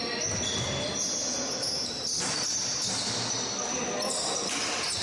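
Basketball game on a wooden sports-hall floor: trainers squeak sharply and repeatedly on the court as players move, with the thud of the ball bouncing.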